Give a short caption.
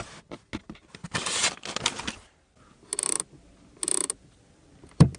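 A hand rubbing, scraping and tapping on the Geely Galaxy E8's interior trim.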